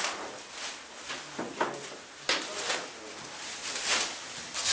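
Plastic bin-liner bags rustling and being handled in a series of irregular rustles, with a couple of sharp clicks, one about two and a half seconds in.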